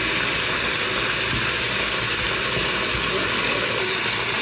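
Hot-water tap running steadily into a stoppered basin as it fills.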